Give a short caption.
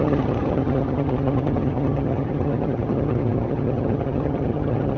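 Winged sprint car engine heard from inside the car, its pitch rising and falling as it is throttled through the turns.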